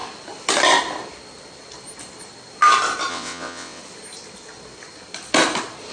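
Plastic milk bottles knocking and clattering against a tiled floor as they are handled, about five sharp knocks spread irregularly through the few seconds.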